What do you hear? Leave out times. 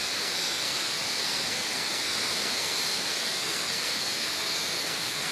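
Whitewater river rapids rushing: a steady, unbroken hiss of churning water.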